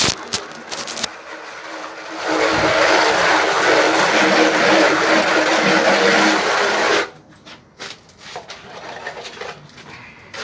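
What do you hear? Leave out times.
Plastering tools working a textured render wall: scrapes and knocks of trowels and floats.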